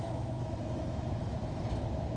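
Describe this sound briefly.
Diesel freight locomotives passing, five units with a CN C44-9W leading.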